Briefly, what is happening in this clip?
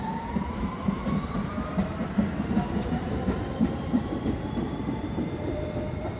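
R160 subway train accelerating out of the station: its motor whine climbs steadily in pitch while the wheels click over the rail joints.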